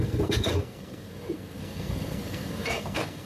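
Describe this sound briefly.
Squid tentacles frying in a nonstick pan, a steady sizzle and hiss. A few knocks and clatters of the pan and utensil come through.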